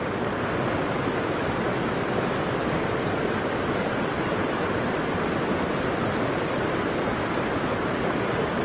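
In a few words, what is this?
rain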